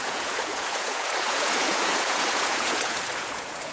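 Gentle sea water lapping and washing over a stony shore, a steady rushing hiss that fades up over the first second or so.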